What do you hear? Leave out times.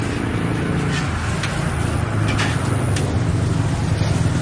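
Cooked roti canai being clapped between the hands to fluff up its flaky layers.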